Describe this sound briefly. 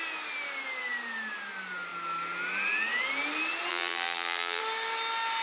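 Bosch plunge router running at full speed while it is pushed across a board in a surfacing jig, flattening the wood: a high, steady whine.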